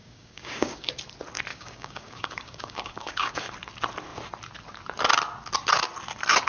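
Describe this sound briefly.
A dog crunching and chewing dry rusk pieces: runs of rapid, sharp crunches with a few short quieter pauses.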